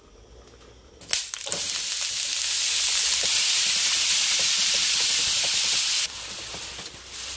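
Raw ground beef sizzling loudly in hot oil in a nonstick frying pan, starting suddenly about one and a half seconds in as the meat goes into the pan, with small scrapes and taps of a silicone spatula breaking it up. The sizzle drops abruptly to a softer level about six seconds in.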